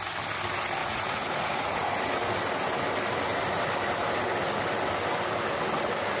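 Salt-and-turmeric water boiling up in hot coconut oil among frying jackfruit chips, a loud, steady sizzling hiss. This is the seasoning step of jackfruit chips, where the salt water is added near the end of frying.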